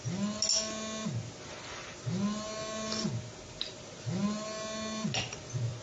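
A low buzz sounding three times, each about a second long and about two seconds apart; its pitch slides up as it starts and down as it stops.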